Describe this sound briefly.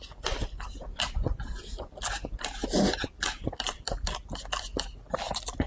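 A person chewing a mouthful of stir-fried rice noodles and rice, with many short wet smacks and clicks of the mouth and an occasional crunch.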